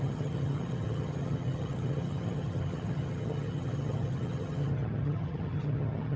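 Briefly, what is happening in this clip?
Steady low hum of a rolled-ice-cream machine's refrigeration unit, its compressor and fan running under the cold steel plate.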